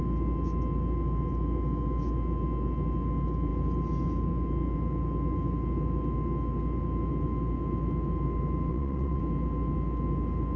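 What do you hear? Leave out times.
Cabin noise of an Airbus A321neo climbing on its CFM LEAP-1A engines.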